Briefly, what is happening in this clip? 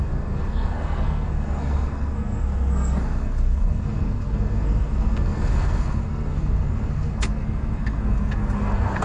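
A Renault refuse truck's diesel engine and road noise heard from inside the cab while driving, the engine note rising and falling with speed.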